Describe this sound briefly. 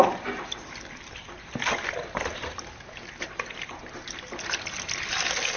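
Wet, dripping sounds as a fighting rooster is massaged with a towel soaked in warm herbal water and rubbed by hand.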